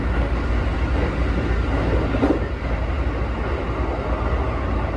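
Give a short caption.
Keikyu 1000 series electric train with Mitsubishi full-SiC VVVF traction, running steadily at speed as heard from inside the car: constant rolling and motor noise with a faint steady whine. There are occasional knocks of the wheels over rail joints, about four in all.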